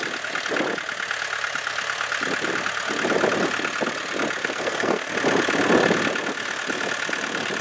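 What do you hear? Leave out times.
International B-series tractor engine running steadily while pulling a plough, surging now and then.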